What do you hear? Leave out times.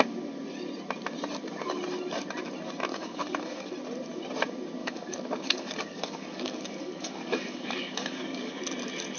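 Scattered light crinkling, taps and clicks from hands handling a foil-lined cardboard box and fitting a lamp socket inside it.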